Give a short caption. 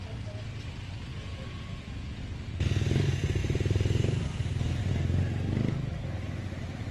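Vehicles creeping past close by amid a talking crowd.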